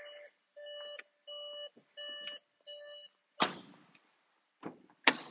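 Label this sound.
car warning chime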